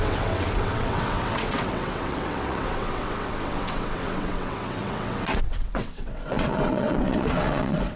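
A steady background rumble with a low hum, then a sharp click followed by a wooden chair scraping and creaking as it is pulled out and sat in.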